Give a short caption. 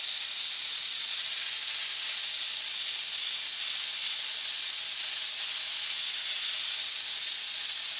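Genesis right-angle drill spinning a finer-grit sanding pad against a cedar board.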